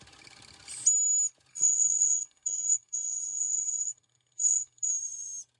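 Steam whistle of a Mamod live-steam model traction engine blown in six short toots: a high, steady whistle with a hiss of steam, the longest toot about a second.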